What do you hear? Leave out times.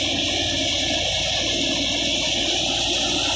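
Tractor-driven threshing machine running with straw being fed in: a loud, steady rushing whir from the threshing drum and blower, with the tractor's engine under it.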